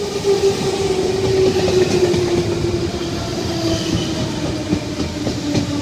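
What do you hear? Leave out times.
JR West 221 series electric train pulling into a station and slowing: its drive whine falls steadily in pitch as the speed drops, with the wheels clacking over rail joints.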